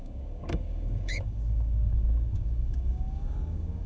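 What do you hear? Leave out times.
Small car driving, heard from inside the cabin.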